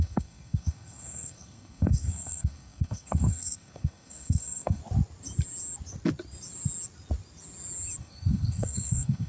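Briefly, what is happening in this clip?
Outdoor ambience of birds calling now and then.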